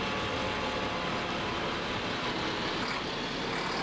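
Large tractor's engine running steadily under load as it pulls a zone-builder subsoiler through dry, compacted ground and passes close by, with one short knock about three seconds in.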